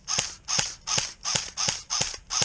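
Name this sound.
airsoft gun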